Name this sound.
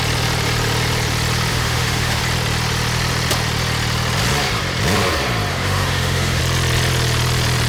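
motorcycle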